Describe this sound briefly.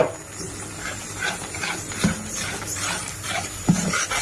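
Perforated metal skimmer stirring a thick white sauce in a pan, a quiet, steady scraping and squelching.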